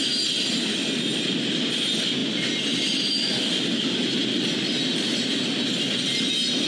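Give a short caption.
Double-stack intermodal freight cars rolling past on steel rails: a steady rumble of wheels and cars with a continuous high squeal from the wheels.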